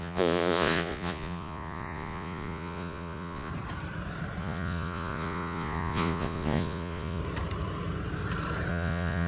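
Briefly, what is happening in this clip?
Scrap metal clattering and scraping as pieces are thrown and dragged onto a wooden-decked trailer, in about six loud bursts, over a steady engine rumble.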